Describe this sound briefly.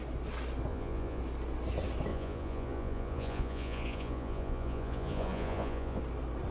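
Spatula stirring and folding stiff cookie dough in a glass mixing bowl: soft, irregular scraping.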